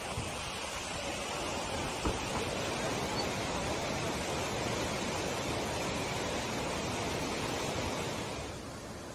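Swollen, muddy river in flood rushing past as a steady wash of water noise, with the wind now and then thumping on the microphone. The noise drops to a quieter rush about eight seconds in.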